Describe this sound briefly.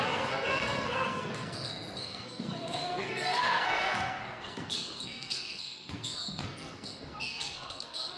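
Basketball game in a gym: a ball bouncing on the court and sharp clicks among players' and fans' voices that echo in the hall.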